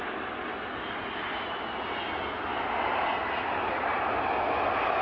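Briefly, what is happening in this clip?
Jet airliner coming in to land, its engines growing louder as it approaches and passes, with engine whines sliding down in pitch.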